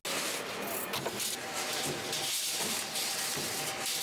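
Steel roll-forming plant floor noise: machinery running steadily, with light clicks and clatter of steel strip being handled. It starts abruptly after a moment of silence.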